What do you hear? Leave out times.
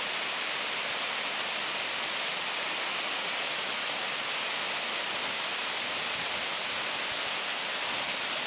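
Dudhsagar Falls, a large waterfall, rushing down over rock: a steady, loud hiss of falling water.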